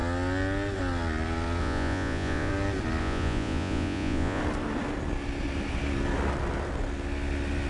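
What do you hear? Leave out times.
Parallel-twin sport motorcycle engine accelerating through the gears.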